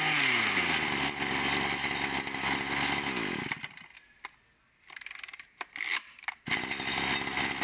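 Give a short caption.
Kawasaki TJ27 27cc two-stroke brush cutter engine starting and idling.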